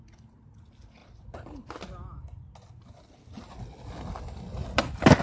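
Skateboard wheels rolling on concrete, growing louder, then several loud clacks of the board slamming onto the concrete near the end: a trick attempt that is nearly landed.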